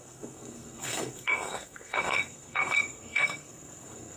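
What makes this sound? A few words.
pot and spoon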